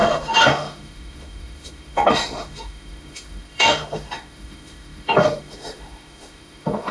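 Wooden spoons knocking and scraping against a cooking pot and plate while cooked ramen noodles are lifted out and served, in about five short clatters a second or two apart.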